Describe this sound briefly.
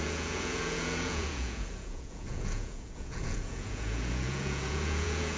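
A 1999 VW Passat 1.8-litre turbo four-cylinder engine is held at raised revs.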